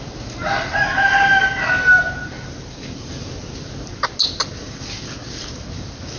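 A rooster crows once, a single held call about two seconds long that falls away at its end, starting about half a second in. A couple of seconds later comes a quick cluster of three sharp clicks, the loudest sound here.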